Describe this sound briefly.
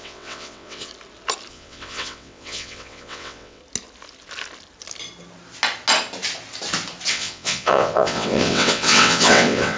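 A fork clinking and scraping against a glass bowl while tossing egg-coated leftover spaghetti and grated cheese.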